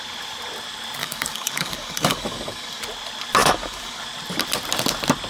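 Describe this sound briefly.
Scattered sharp clicks and knocks of objects being handled.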